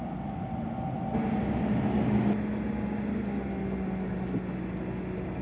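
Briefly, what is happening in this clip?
Motor grader's diesel engine running steadily while its blade levels the soil subgrade.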